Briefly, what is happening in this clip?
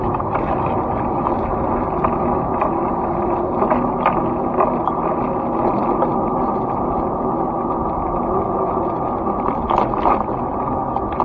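Rolling ride noise from a moving vehicle carrying the camera.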